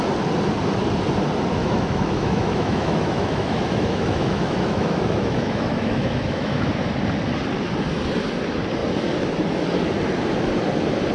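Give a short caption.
Fast, torrential river rushing over rocks and rapids: a steady, loud rush of water.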